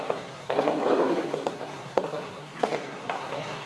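Footsteps and small knocks of people moving about a room, with rustling, over a steady low hum.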